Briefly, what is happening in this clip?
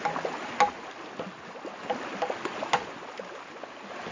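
Stream water rushing steadily, with light scraping and knocking of a machete blade cutting a rectangular opening into a green bamboo water pipe.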